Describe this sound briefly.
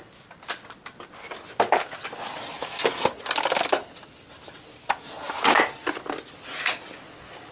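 Workshop handling noises: scattered sharp knocks and clicks as tools and parts are moved about.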